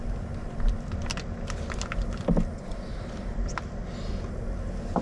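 Knife cutting a block of smoked Gouda on a plastic board: scattered light clicks and taps of the blade and the plastic, with one short louder note about halfway through, over a steady low hum.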